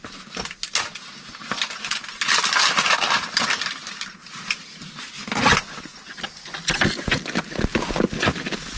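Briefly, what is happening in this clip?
Footsteps crunching in snow, uneven, with a few dull thumps.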